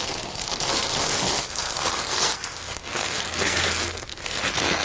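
Clear plastic shipping bag crinkling and rustling in irregular bursts as it is pulled off a tripod and crumpled up by hand.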